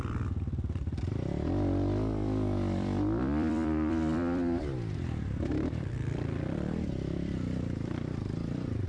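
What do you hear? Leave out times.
Dirt bike engine revving up and easing off again and again under load on a steep, loose dirt hill climb, its pitch rising and falling in repeated swings.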